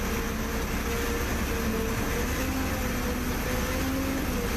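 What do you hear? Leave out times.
A crane's diesel engine running steadily, heard from inside the operator's cab, its pitch wavering and dipping a little as the operator works the control levers.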